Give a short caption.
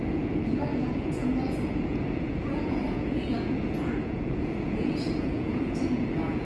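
Interior running noise of a Korail Line 3 electric subway car (Woojin-built, IGBT-inverter trainset 395) travelling through a tunnel: a steady loud rumble of wheels on rail with scattered clicks and knocks.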